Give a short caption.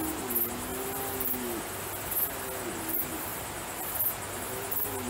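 Red deer stags roaring faintly in the rut.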